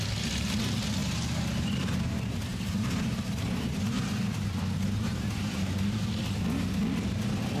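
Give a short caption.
Car engine idling steadily with a deep, even rumble.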